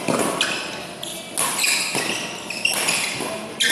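Badminton rally: sharp racket strikes on the shuttlecock about a second apart, with short squeaks of shoes on the court floor between them.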